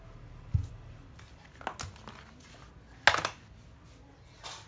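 Handling noise of plastic cordless drills: several sharp knocks and rattles as the tools are set down and picked up, the loudest a little after three seconds in. No drill motor runs.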